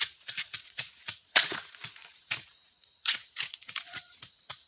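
Machetes chopping and shaving bamboo sticks in quick, irregular cuts, a couple of strokes a second, the sharpest about one and a half seconds in. A steady high insect drone runs behind.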